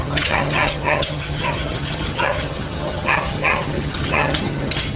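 A scraper scrapes barnacles and marine growth off a fishing boat's hull in short strokes, while a dog barks several times around the middle, over a steady low hum.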